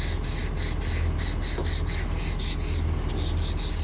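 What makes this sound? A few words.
marker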